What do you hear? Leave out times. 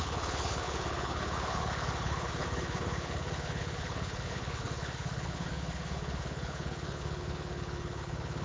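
Riding lawn tractor's engine running steadily at a low, even hum, with three short sharp clicks.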